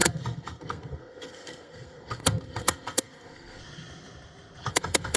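Airsoft guns firing a string of sharp snapping shots in three bunches: about four over the first second, three spaced shots around the middle, and four quick ones near the end.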